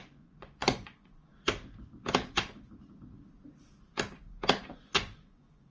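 Toggle switches on a FrSky Taranis QX7 radio transmitter flicked back and forth, about eight sharp clicks at uneven intervals, switching the drone's LED flashlight on and off.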